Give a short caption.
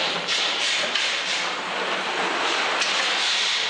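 The hose reel of a Meto spray robot turning as black spray hose winds onto its drum: a steady rushing, rubbing running sound with scattered small clicks.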